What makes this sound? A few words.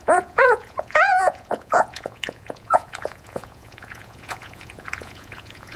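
puppy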